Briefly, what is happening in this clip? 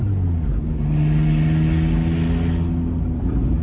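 Volkswagen Saveiro pickup's engine heard from inside the cabin while driving. The revs climb.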